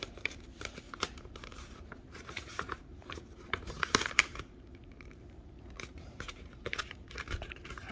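Sheet of paper rustling and crinkling as it is handled and folded into a paper airplane, in a run of soft crackles with a quieter stretch about four and a half seconds in.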